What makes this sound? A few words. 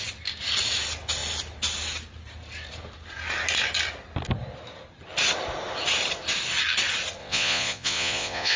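spray can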